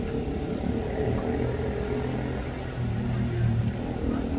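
Fast passenger ferry's engines running as it manoeuvres alongside the quay: a steady low rumble with a hum, a little louder about three seconds in.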